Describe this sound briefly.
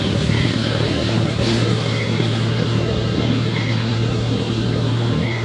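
A steady low engine drone runs throughout.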